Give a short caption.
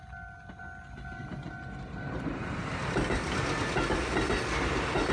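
Kotoden 1080 series electric train approaching and running past on jointed track.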